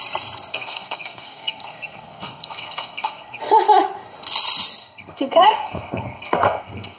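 Dry shreds of dehydrated hash browns poured from a glass mason jar into a measuring cup over a funnel: a dry rattling rustle with many small clicks, strongest at the start and again about four and a half seconds in. Brief wordless vocal sounds come between the pours.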